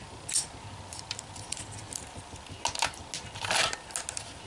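Small plastic clicks and clacks of a Ranger key being handled and pushed into the keyhole of a Power Rangers Super Megaforce Legendary Morpher toy: one click about half a second in, then a quick run of sharper clicks in the last two seconds.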